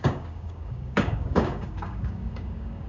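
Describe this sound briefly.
Sharp plastic clicks and knocks of a car's front bumper cover being worked loose from its tabs and clips by hand. A handful of snaps are spread out over a steady low rumble.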